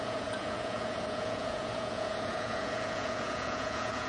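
A steady mechanical hum with an even hiss, like a fan or other machine running continuously.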